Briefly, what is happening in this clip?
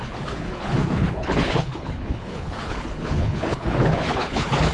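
Strong gusty wind buffeting the microphone in irregular low rumbles, over the wash of choppy sea against a concrete breakwater.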